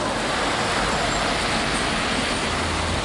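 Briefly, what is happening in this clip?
Street traffic on a wet road: a steady hiss of tyres on the rain-soaked street, with the low engine rumble of passing double-decker buses and cars swelling now and then.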